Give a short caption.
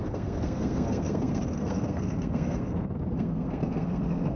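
Skyline luge cart rolling downhill, its wheels making a steady rumble on the track, mixed with wind rushing over the camera's microphone.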